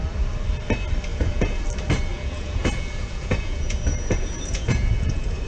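LHB passenger coaches rolling past, wheels clicking sharply over rail joints at uneven intervals over a steady low rumble. A brief thin wheel squeal comes a little past three and a half seconds in.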